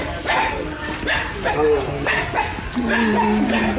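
People's voices outdoors in short, broken calls about every half second to a second, with one held lower voice near the end.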